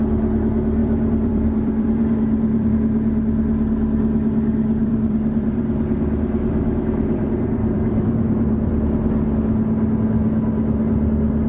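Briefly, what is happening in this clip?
Fishing boat's engine running steadily under way, a constant hum with water and wind noise from the moving hull.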